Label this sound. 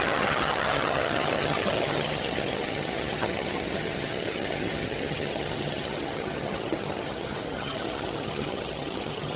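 stream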